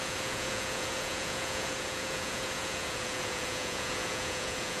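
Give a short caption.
RC model airplane's motor and propeller at high throttle, heard close up from a camera on the fuselage through heavy wind rush, over a take-off run, climb and turns.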